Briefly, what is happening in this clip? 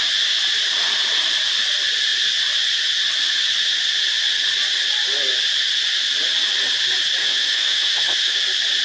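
Steady, unbroken high-pitched insect chorus, a dense shrill drone at an even level throughout.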